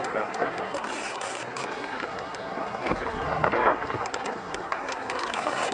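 Wind buffeting the action camera's microphone over the sea noise around the kayak, with a stronger gust about three seconds in.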